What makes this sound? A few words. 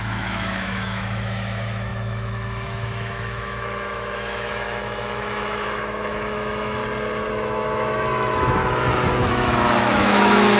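gyroplane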